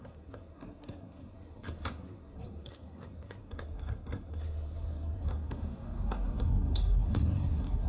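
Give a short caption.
Sparse light clicks and taps of a small precision tool and tiny screws on a smartphone's plastic frame during disassembly.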